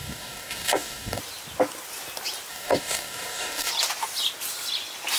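Curved knife chopping a lime on a wooden cutting board: three sharp strikes about a second apart, the middle one lighter.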